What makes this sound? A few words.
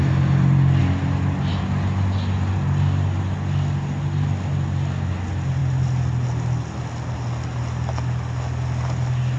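diesel locomotive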